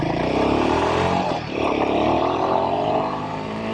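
Royal Enfield Himalayan 452's single-cylinder engine on its stock exhaust accelerating through the gears: the revs climb, drop briefly at an upshift about one and a half seconds in, then climb again and level off near the end.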